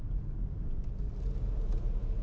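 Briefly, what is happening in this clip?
Low, steady rumble of a BMW car driving slowly, heard from inside the cabin, with brief high hissing sounds now and then.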